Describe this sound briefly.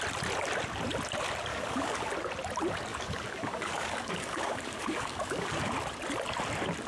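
Small wind-driven waves lapping and splashing against rocks at a lake shore.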